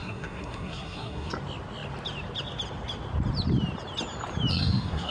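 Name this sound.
alligator splashing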